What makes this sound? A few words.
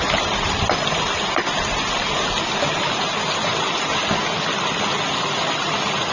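knocks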